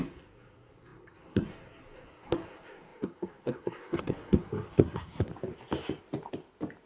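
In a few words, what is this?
dog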